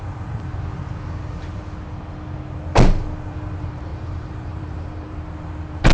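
The two rear doors of a Mercedes Sprinter van are slammed shut one after the other. There are two loud slams about three seconds apart, over a steady low hum.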